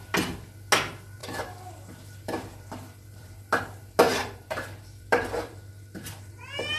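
A run of sharp, irregular knocks and clinks, roughly one or two a second, and an animal's drawn-out cry about six and a half seconds in that lasts about a second.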